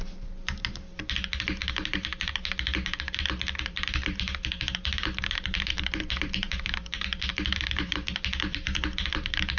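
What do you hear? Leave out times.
Steady, fast typing on a top-mount mechanical keyboard with linear Cherry MX Black switches, an aluminium plate and GMK Dolch keycaps.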